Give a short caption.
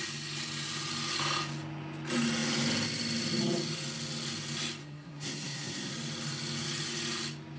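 A wood lathe's motor hums steadily while a turning tool cuts a spinning wooden disc.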